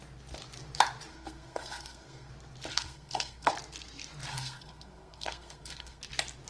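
Metal spoon clinking and scraping against a stainless steel bowl while mashing and stirring avocado with chopped onion and tomato, in a run of irregular sharp clinks.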